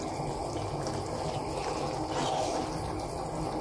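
Grated beetroot boiling in milk in an open pan, a steady faint bubbling as the milk reduces and is absorbed into the halwa, with a short louder swish about two and a half seconds in.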